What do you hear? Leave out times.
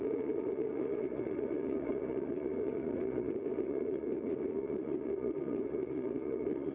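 Diesel locomotive running steadily as the train travels along the track, heard from the front of the train, with faint ticking mixed into the steady drone.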